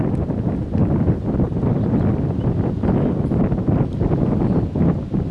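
Wind buffeting the camera microphone: a low, gusting rumble that rises and falls in strength.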